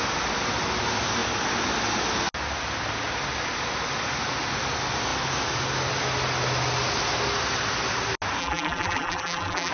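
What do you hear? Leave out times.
Steady freeway traffic: tyres hissing on wet pavement as trucks and cars pass, with low engine hums rising and fading. Several brief dropouts break the sound.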